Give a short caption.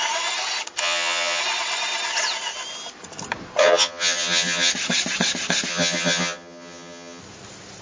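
A run of bench-work sounds from small woodworking hand tools. Light clicks and knocks of wooden parts and a steel ruler are handled.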